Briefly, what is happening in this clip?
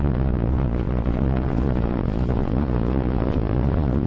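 Strong wind buffeting the microphone, a loud, steady low rush of noise.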